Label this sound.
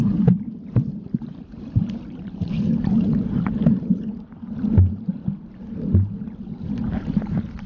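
underwater water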